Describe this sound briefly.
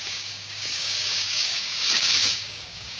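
An Asian elephant feeding, pulling and tearing tall grass and leafy stems with its trunk: rustling and ripping of vegetation in a few sharp swishes.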